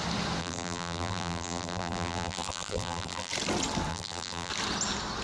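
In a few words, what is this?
fish splash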